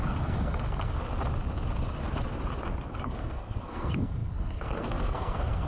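Wind buffeting an action camera's microphone during a fast mountain-bike descent, with tyre rumble on a dirt trail and scattered knocks and rattles from the Canyon Torque CF 9 full-suspension bike.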